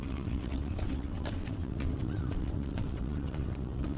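Small dogs' claws clicking on wooden boardwalk planks as they trot on leash, irregular taps several a second. A steady low wind rumble on the microphone runs underneath.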